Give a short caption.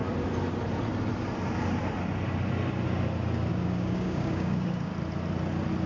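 Busy city street traffic: a large vehicle's engine runs close by.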